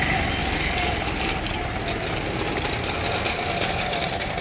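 Steady running of motor-traffic engines on a city street, with at least one small engine close by.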